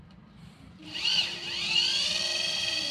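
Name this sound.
RC car motor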